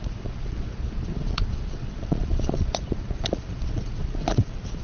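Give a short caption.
Bicycle jolting along a rough, overgrown dirt trail.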